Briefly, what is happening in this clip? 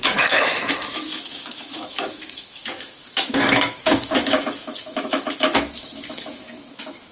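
A screwdriver working the screws out of a desktop PC's sheet-steel hard-drive cage: scattered metal clicks, scrapes and light rattles in several short bursts.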